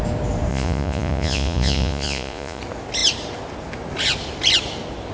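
Rose-ringed parakeet giving a run of about seven shrill calls, each sliding down in pitch, in clusters of two or three.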